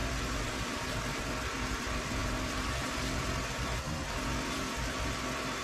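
Pressure washer's engine running steadily under load, with the constant hiss of the high-pressure water jet blasting stained concrete.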